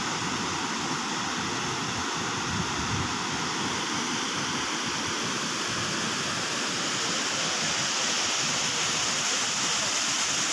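River water pouring through the arched sluice vents of a weir and churning below them: a loud, steady rush of water that grows a little louder in the second half.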